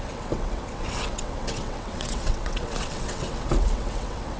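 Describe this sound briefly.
A cardboard trading-card hobby box being handled and opened and its foil-wrapped packs pulled out: scattered rustles, scrapes and crinkles.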